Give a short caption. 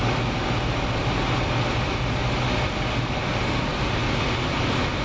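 Cabin noise of a G-Power Hurricane RS BMW M5 Touring at over 300 km/h: its twin-supercharged V10 runs under a dense, steady roar of wind and road noise.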